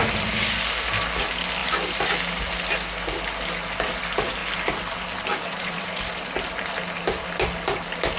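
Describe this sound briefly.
Browned minced meat in a hot pan sizzling loudly as brown liquid poured off a bowl of soaked mushrooms hits it.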